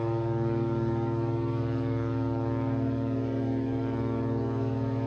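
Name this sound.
ship horn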